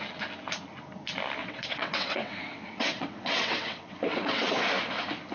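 Packs of soft-plastic fishing worms being handled: scattered light clicks and short plastic rustles, the longest rustle about four and a half seconds in.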